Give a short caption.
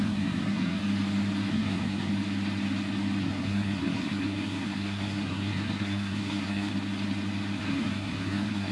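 Bosch WAY32742 front-loading washing machine running an Easy-care cycle: the drum turns with a steady low hum under a whirring rush.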